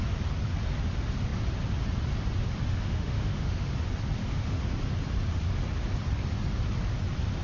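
Steady loud rushing noise with a deep rumble underneath and no tone or rhythm in it, cutting off abruptly.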